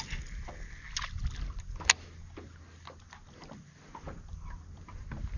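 Water lapping against a small boat's hull, with scattered light knocks and clicks over a low steady rumble.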